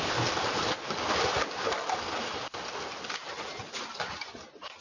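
The ongoing rumble of a house explosion picked up by a doorbell camera's microphone, with debris raining down in many sharp clicks and knocks; the noise dies away near the end.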